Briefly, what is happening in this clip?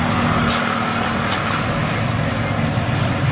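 Outdoor street noise.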